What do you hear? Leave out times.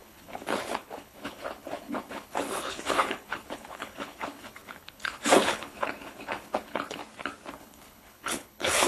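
Close-miked biting and chewing of a fried corn dog coated in crispy potato cubes with a mozzarella filling.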